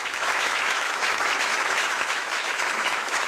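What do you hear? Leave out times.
Audience applauding steadily, a dense, even clapping of many hands that holds at one level throughout.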